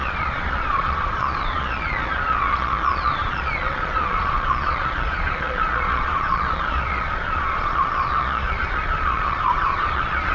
Poznan, balcony - annoyed house
a burglar alarm blasting all morning long in one of the houses in the Marysienki housing estate. (sony d50)